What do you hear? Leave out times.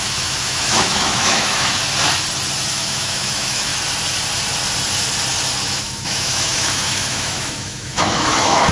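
Hot-water carpet extraction wand spraying and vacuuming carpet, giving a steady hiss.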